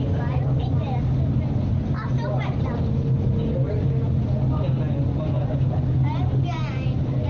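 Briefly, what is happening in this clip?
Steady low hum and rumble of a light-rail train running along its guideway, heard inside the passenger cabin, with passengers' voices talking throughout.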